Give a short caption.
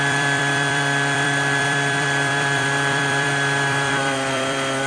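Leaf blower and four shop vacs running together steadily, pulling suction through a corrugated hose into a metal drum.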